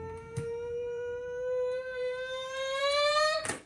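A woman's voice holding one long vocal note that slowly rises in pitch for about four seconds, then breaks off suddenly with a short noisy burst near the end. Faint clicks of tarot cards being handled sit underneath.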